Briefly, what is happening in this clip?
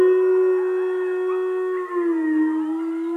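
A grey wolf howling.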